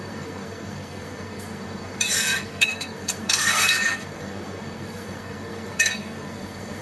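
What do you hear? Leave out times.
A metal spoon clinks and scrapes against a non-stick frying pan and a plate as sauce is spooned out, in about eight short bursts. A steady hum runs underneath.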